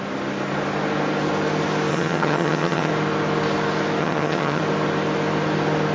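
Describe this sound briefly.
Microwave oven heating.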